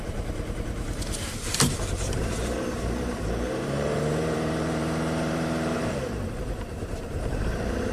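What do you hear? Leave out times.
2010 Chevy Cobalt's 2.2-litre four-cylinder engine, just started, running rough and uneven.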